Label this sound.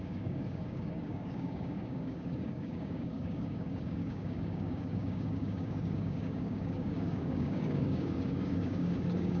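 combine harvester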